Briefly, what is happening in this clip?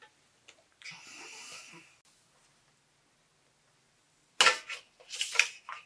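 Intermittent household handling sounds: bursts of rustling noise and a quick run of clicks and knocks, like objects being set down and moved about.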